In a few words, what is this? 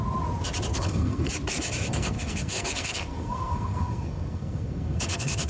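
rubbing noise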